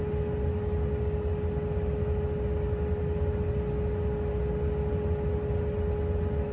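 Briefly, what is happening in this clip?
Cabin noise of an Airbus A320-212 climbing out, heard at a window seat over the wing: a steady low rumble and rush of air from the airframe and its CFM56 engines, with a clear unwavering hum running through it.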